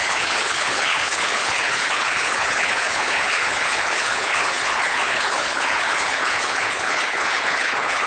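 Audience applauding steadily, a dense sustained clapping of many hands.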